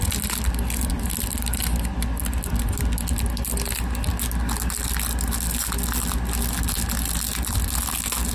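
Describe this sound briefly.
Packaging around small stones crinkling and crackling as it is handled and opened, in irregular bursts with scattered clicks, over a steady low hum.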